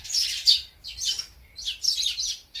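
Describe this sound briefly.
Small songbirds chirping.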